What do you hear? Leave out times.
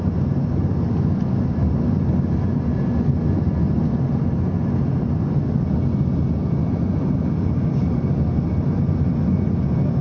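Steady cabin noise inside an Embraer ERJ-145 regional jet on final approach: its rear-mounted Rolls-Royce AE3007 turbofans and the rushing air make a loud, even low rumble with a faint high whine.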